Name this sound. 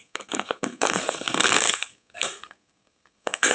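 plastic packaging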